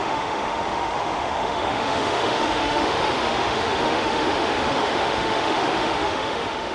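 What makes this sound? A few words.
waterfall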